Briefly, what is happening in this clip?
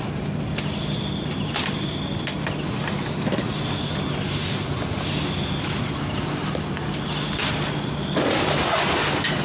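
Insects chirping in a steady high trill that stops and starts, over a low steady hum. Scattered taps and rustles come through it.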